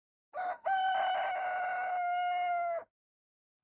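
Rooster crowing: one short note, then a single long held call of about two seconds that sags slightly in pitch at the end.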